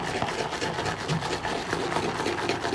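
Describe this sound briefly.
Shaving brush whipping shaving cream into lather in a ceramic bowl: a wet, crackly squishing.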